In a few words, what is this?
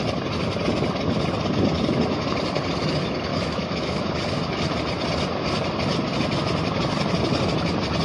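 aircraft engine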